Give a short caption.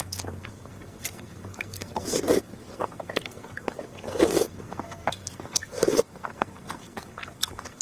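Close-miked chewing and wet mouth sounds of a person eating whole boiled eggs soaked in chili oil.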